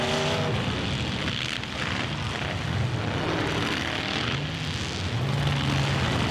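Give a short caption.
Several demolition derby cars' engines running and revving at once, their pitch rising and falling as they accelerate and back up, with occasional crunches of cars hitting each other.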